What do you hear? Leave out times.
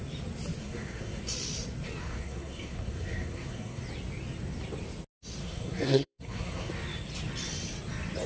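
Outdoor park ambience with scattered short bird calls over a steady low background hum.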